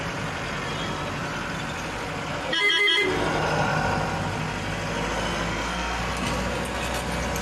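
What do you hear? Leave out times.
Vehicle engine running as it drives slowly.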